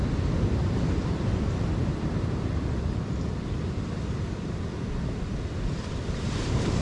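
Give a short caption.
Wind buffeting the microphone over surf washing against a rocky shore.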